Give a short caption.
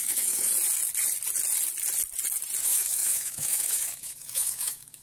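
Hands handling a paper instruction manual and a new multimeter with its packaging. Scattered light rustles and clicks come first.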